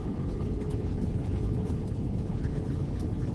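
Cabin noise of an Airbus A320 rolling out on the runway just after touchdown, ground spoilers raised: a loud, steady rumble of the wheels and jet engines with a faint steady hum running through it.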